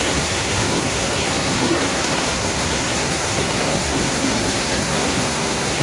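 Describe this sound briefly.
Steady rush of a muddy floodwater torrent pouring down a wall and surging through a flooded car park. A few faint pitched calls sound over it.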